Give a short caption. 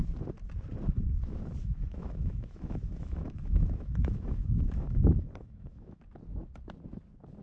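Snowshoe footsteps crunching and swishing through deep snow in an irregular walking rhythm.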